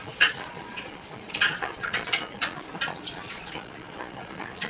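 Irregular light clicks and ticks of cooking at a gas stove, with a dal pot coming to the boil, over a faint steady hiss.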